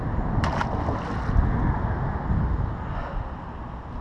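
A brief splash of a released largemouth bass going back into the pond, about half a second in. Under it, a steady rumble of wind on the microphone and road traffic.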